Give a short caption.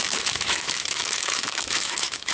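Thin clear plastic bag crinkling and rustling as hands pull plastic model-kit runners out of it.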